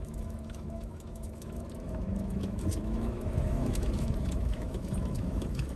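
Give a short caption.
Jeep Renegade driving over sand.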